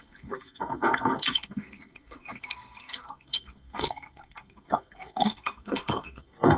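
Close-miked eating sounds: chewing on mouthfuls of Chinese takeout fried rice, a sip from a mug, and chopsticks and plastic takeout containers clicking, in short irregular bursts with a louder knock about six and a half seconds in.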